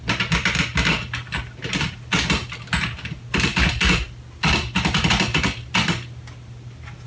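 Typing on a white plastic Apple keyboard: quick runs of key clicks in uneven bursts for about six seconds, thinning to a few stray clicks near the end, with a low steady hum underneath.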